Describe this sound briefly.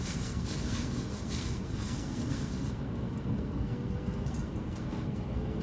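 Shinkansen bullet train pulling out of a station, heard from on board.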